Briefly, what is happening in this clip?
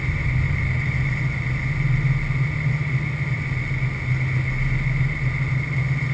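Steady outdoor background noise: a low, uneven rumble with faint steady high-pitched tones, and no distinct events.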